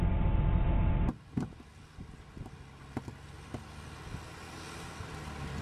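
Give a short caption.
John Deere combine harvester's engine running steadily and loudly while the machine churns in mud.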